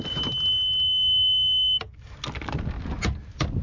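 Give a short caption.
Sailboat engine control panel's alarm buzzer sounding one steady high tone.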